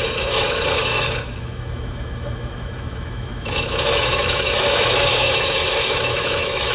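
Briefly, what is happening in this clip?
Bench grinder running with a steady hum while a cold chisel is held against the grinding wheel.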